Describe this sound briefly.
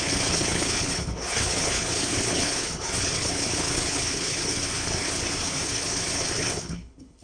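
Sewing machine running steadily at speed as it embroiders fabric held in a hoop.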